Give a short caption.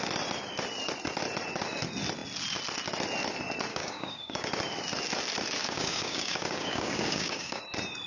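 Fireworks display: dense, rapid crackling bangs going off without a break.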